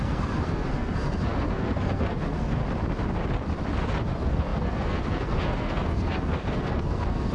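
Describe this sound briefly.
Steady wind buffeting on the microphone of a camera moving along at road speed, with the vehicle's road and engine noise underneath.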